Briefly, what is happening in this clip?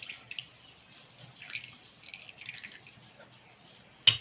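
Juice dripping and trickling from squeezed grated cucumber pulp into a small ceramic bowl, as faint scattered drips.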